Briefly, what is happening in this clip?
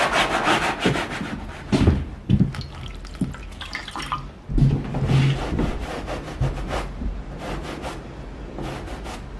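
Paint being scrubbed and smeared onto a canvas with a brush and by hand, in many quick rubbing strokes.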